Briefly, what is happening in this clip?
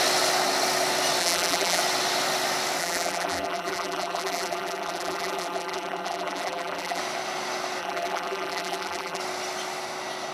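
Lancer 7500 dry fertilizer spreader running, its spinner discs flinging granulated urea with a loud, steady hiss over a mechanical whine.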